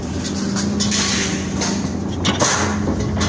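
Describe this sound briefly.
John Deere excavator running steadily while it lifts scrap metal out of a pickup truck bed, with irregular clanks, scrapes and crashes of sheet metal throughout.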